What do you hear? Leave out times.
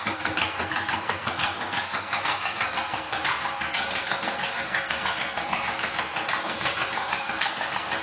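2003 Honda Shadow Sabre's 1100 cc V-twin running through aftermarket exhaust pipes.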